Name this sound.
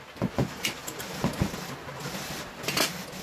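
staple gun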